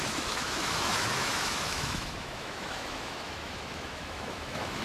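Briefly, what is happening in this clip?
Wind buffeting the microphone over the rush of the sea, a steady noisy haze with no distinct events.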